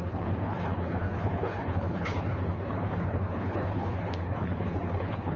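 A steady, loud low hum with a few light clicks about two and four seconds in.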